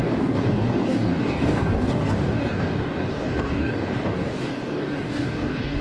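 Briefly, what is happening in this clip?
BNSF double-stack container train rolling past at speed.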